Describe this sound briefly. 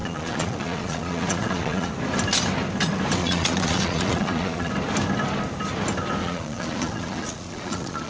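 Small square baler running as it bales straw: steady mechanical clatter with a regular knocking rhythm, over a low steady drone.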